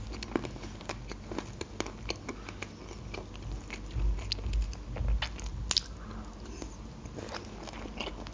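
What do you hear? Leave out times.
Close-up eating sounds of pizza being bitten and chewed, with many small, crisp crunches.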